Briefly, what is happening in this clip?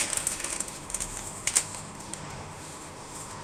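Plastic spice packet crinkling and tapping as masala powder is shaken out of it.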